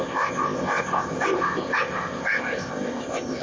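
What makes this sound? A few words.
dog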